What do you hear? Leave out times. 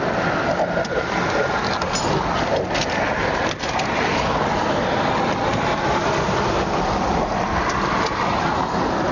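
Steady, loud rush of interstate traffic passing at highway speed, cars and trucks going by close to the shoulder.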